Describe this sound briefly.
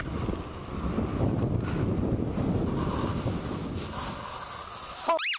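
Hard braking on an e-bike.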